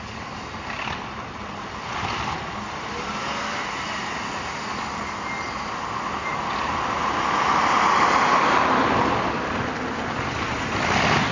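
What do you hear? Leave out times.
A column of military vehicles, including a tracked armoured vehicle and a camouflaged jeep, driving past on a road, their engine noise growing steadily louder as they approach.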